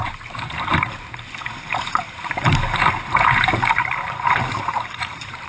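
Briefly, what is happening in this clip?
Water splashing and slapping against a kayak hull next to the microphone as the kayak is paddled, with many small irregular ticks and splashes.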